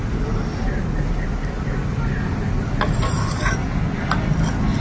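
Light metallic clinks of gearbox parts and tools being handled, a cluster of them a little past halfway through and a couple more near the end, over a steady low rumble.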